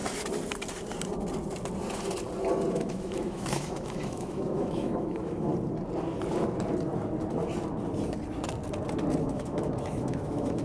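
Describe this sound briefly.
Dog boots clicking and scuffing on brick pavers and snow as several dogs run and play, many sharp clicks scattered through, over a continuous low wavering sound.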